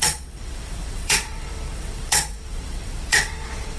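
Mains contactor in a PDP-11/34A power controller clicking in and out four times, about a second apart, as its remote input is switched, with a faint hum in between some of the clicks. The regular pull-in and release shows the resoldered opto-isolated triac driving the contactor properly again.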